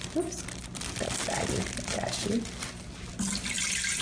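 Water pouring from a bowl into the stainless steel inner pot of an Instant Pot, starting about three and a half seconds in, after a few seconds of faint handling sounds.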